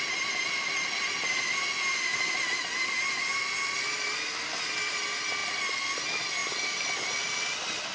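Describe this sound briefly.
Electric motors of a LEGO Technic 42129 Mercedes-Benz Zetros trial truck whining steadily through its gearing as the model drives, the pitch wavering a little.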